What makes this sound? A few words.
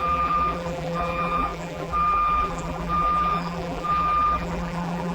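truck beeper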